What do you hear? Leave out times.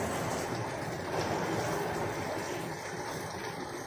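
Heavy rain falling on flat concrete rooftops: a dense, steady hiss that slowly eases.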